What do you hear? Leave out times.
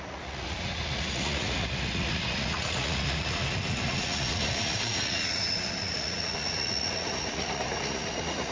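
A Class 33 diesel locomotive.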